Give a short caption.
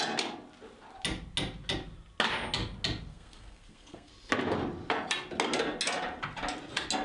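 Sharp metallic knocks and clinks of hand tools working on engine parts.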